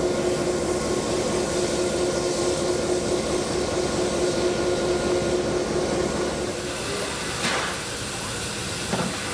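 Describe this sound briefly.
Diesel locomotives 4201 and 4501 running with a steady droning engine note over a low rumble.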